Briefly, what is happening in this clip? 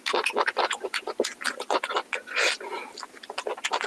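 A person chewing food with the mouth open, a steady run of wet smacking and clicking mouth sounds.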